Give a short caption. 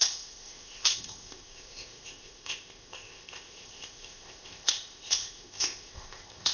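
Close-up eating sounds: fingers squelching and mixing rice and curry on a banana leaf, and mouth chewing, heard as scattered soft clicks and smacks.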